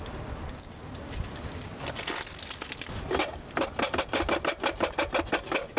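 Pineapple juice squirted from a small juice box through its straw into a plastic glass over ice: a quick, even run of spurts, about six a second, lasting a few seconds.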